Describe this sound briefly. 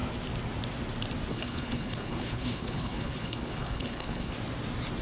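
Yorkshire terrier puppy chewing and gnawing a fabric chew toy: faint, scattered soft clicks and rustles.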